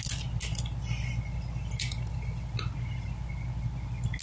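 Fingers peeling the wrapper layer of an L.O.L. Surprise ball: a few short, faint crinkles and snaps of the wrap, the sharpest about four seconds in.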